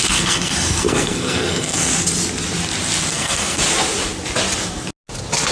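Clumps of moss with dry grass and pine needles rustling and crackling as they are handled and dropped, with the loudest crackle just after the start. The sound cuts out briefly about five seconds in.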